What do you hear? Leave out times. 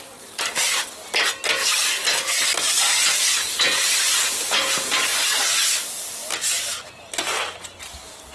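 Metal scrapers scraping and clattering across a large flat iron griddle.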